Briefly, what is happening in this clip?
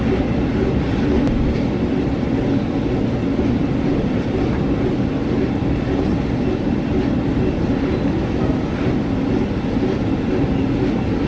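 Treadmill running.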